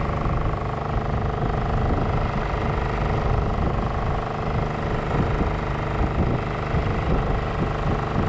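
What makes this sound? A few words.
boat engine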